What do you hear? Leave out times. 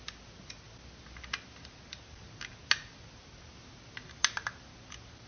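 Jie Star plastic building bricks clicking as pieces are handled and pressed together: a scatter of small sharp clicks.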